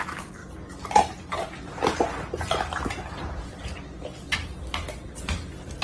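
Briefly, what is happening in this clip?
A dog eating a raw chicken off a tile floor: irregular crunching and clicking of teeth on bone and meat. A steady low hum runs underneath.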